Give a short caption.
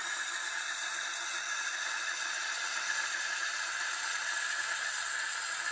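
Fleischmann N-scale model M62 diesel locomotive rolling slowly, its DCC sound decoder playing a steady diesel engine running sound through a small onboard speaker. The sound is thin, with little bass.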